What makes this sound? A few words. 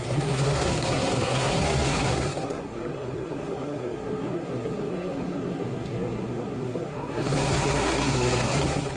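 sewing machine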